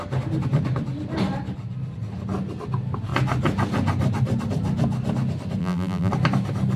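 Blue colored pencil rubbing on paper in fast back-and-forth shading strokes, coming in spells of quick scratchy strokes.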